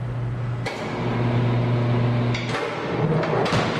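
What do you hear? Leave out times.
Incline impact tester running during a pallet and package impact test.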